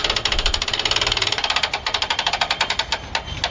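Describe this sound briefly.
Hand-cranked boat winch clicking rapidly as it is cranked under load, hauling a long aluminium mast up from horizontal to upright.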